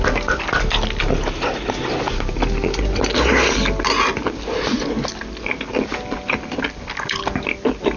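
Close-miked chewing of chewy beef knee cartilage (dogani) from ox-knee soup, with many wet clicks and smacks. A short breathy rush comes a little over two and a half seconds in.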